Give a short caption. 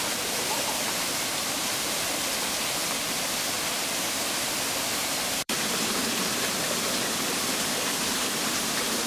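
Small waterfall cascading over rock ledges into a stream: a steady rushing hiss of falling and splashing water.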